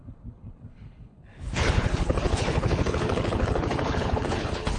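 A low, rhythmic throbbing, then about two seconds in a sudden loud barrage of rapid automatic gunfire that keeps going.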